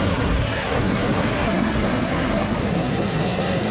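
A rocky mountain stream rushing and splashing over boulders in a small cascade, a steady noise, with some wind on the microphone.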